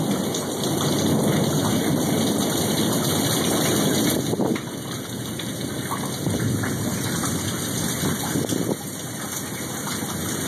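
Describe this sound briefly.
Steady rain falling during a thunderstorm.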